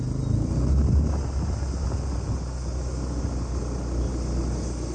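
Motorcycle engine running during a ride, with wind rumbling on the microphone.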